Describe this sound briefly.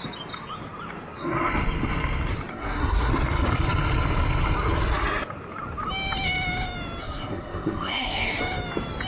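A string of different animal calls, one after another.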